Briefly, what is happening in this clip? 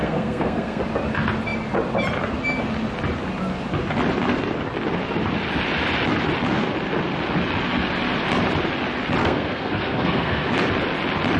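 Fireworks going off in a continuous barrage: many bangs and crackles run together into a steady rumble.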